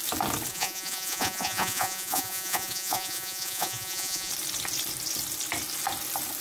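Chopped onion and garlic sizzling in hot oil in a small metal wok, sautéing as the aromatic base for a stir-fry. A wooden spatula stirring them knocks and scrapes against the pan in irregular clicks over the steady hiss.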